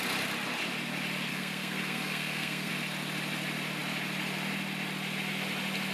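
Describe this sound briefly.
John Deere 455 garden tractor's three-cylinder diesel starting from cold.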